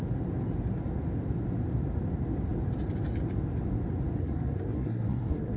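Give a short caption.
Steady airliner cabin noise during descent: an even, low rumble of engines and rushing air, with a faint steady hum.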